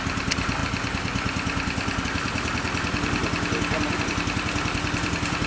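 An engine idling steadily with a fast, even pulse.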